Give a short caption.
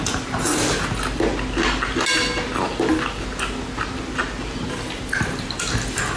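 Eating sounds from a bowl of rice noodle soup: noodles slurped and chewed, with chopsticks and a plastic spoon clicking against a metal pot.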